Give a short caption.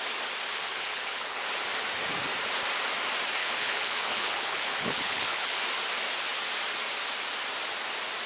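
Heavy wind-driven rain, a steady hiss that swells now and then with the gusts.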